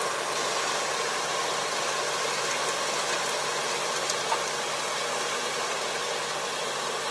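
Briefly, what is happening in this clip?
Tractor diesel engine running steadily under load as it pulls a power harrow through a flooded rice paddy, growing slowly fainter as the tractor moves away.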